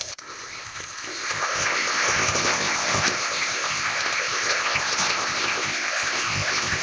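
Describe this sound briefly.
Gochujang tteokbokki sauce with rice cakes and ramen noodles bubbling hard in a frying pan.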